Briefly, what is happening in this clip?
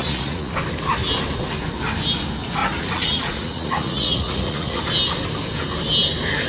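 A puppy making occasional short, faint sounds as it runs about a grass yard, over a steady background of summer cicadas.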